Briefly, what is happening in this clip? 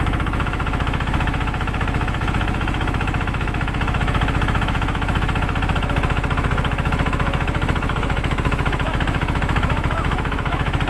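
Vehicle engine running steadily under load as it climbs a dirt road, a continuous even drone.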